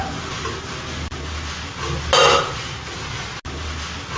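A single metal clank from an aluminium pressure cooker, about two seconds in, ringing briefly, over a low steady hum.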